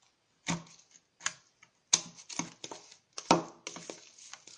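A metal table knife stirring wet canned corn kernels in a plastic tub, its blade clicking and scraping against the tub's sides in irregular strokes, thickest in the middle of the stretch.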